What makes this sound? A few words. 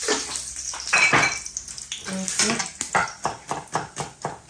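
knife chopping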